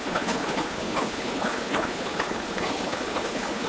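Brush dabbing and stroking glue onto a paper speaker cone: faint, irregular light taps and scratches over low room hiss.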